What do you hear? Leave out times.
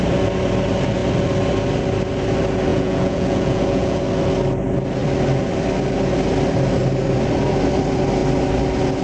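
Diesel engines of a John Deere 7350i self-propelled forage harvester and a Zetor 16145 tractor running steadily while the harvester blows chopped grass into the towed forage wagon.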